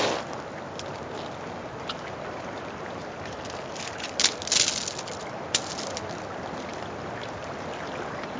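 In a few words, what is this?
stones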